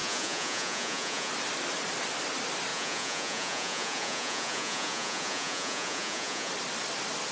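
Waterfall rushing steadily, an even hiss of falling water with no break.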